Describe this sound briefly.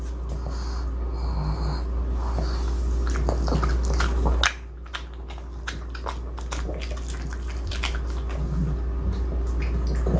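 A pug chewing and smacking on a sticky, chewy piece of sweet-potato and glutinous-rice-flour egg tart, with snuffling breaths.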